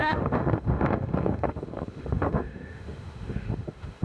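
Wind buffeting the phone's microphone with a rumble, over uneven sloshing as bare feet wade through ankle-deep floodwater. A short voice sound comes right at the start.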